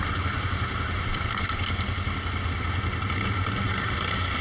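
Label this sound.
ATV engine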